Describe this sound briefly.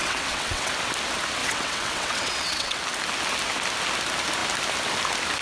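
Steady monsoon rain falling on forest leaves, a constant hiss scattered with many separate drops heard as sharp ticks.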